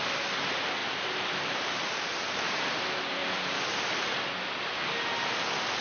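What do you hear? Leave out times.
Shortwave radio static.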